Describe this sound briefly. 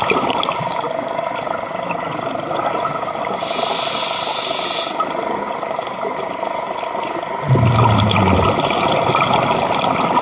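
Scuba breathing through a regulator underwater: a hiss on each inhale.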